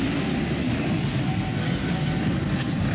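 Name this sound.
motorcycle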